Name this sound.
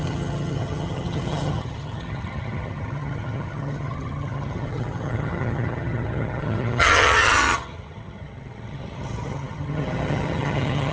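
truck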